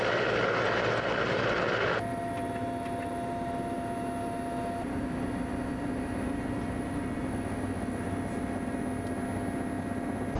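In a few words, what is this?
helicopter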